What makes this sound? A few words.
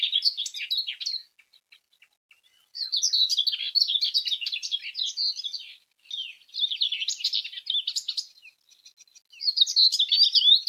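bird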